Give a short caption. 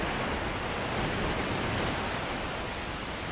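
Ocean surf.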